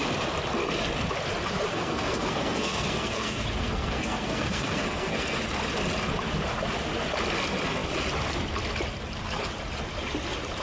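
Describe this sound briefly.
Sea waves washing and splashing against the concrete tetrapods of a breakwater, with wind buffeting the microphone.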